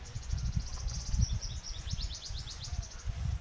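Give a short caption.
Birds trilling and chirping in three spells of rapid high notes, over bursts of low rumble.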